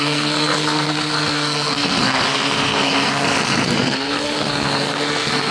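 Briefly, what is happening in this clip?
Corded angle grinder rigged as a grass trimmer, running at full speed with a loud, steady whine as it cuts grass and weeds.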